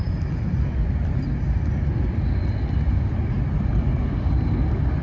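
Low, steady rumble of wind buffeting a handheld microphone while walking outdoors, with faint high whistles above it.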